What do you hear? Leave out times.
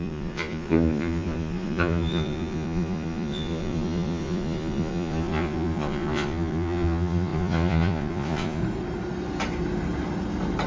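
Ship's crane working a steel clamshell grab bucket in a barge of iron ore: a steady machinery drone with scattered metal clanks and knocks.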